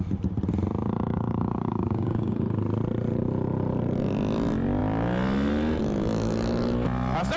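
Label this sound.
motorcycle engine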